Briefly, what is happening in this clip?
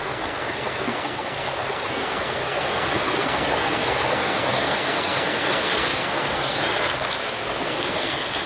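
A stream running steadily, a full, even rush of water.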